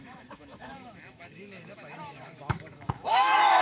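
A volleyball being struck during a rally: a sharp slap of hands on the ball just after the start, then two louder slaps about half a second apart near the three-second mark. Loud shouting breaks out right after the last hit.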